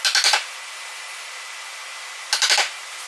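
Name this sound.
chisel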